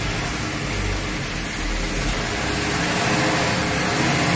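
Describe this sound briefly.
Semi truck's diesel engine running at low revs while the rig reverses a trailer, heard from the cab with the driver's window open. The engine note wavers up and down a little with the throttle.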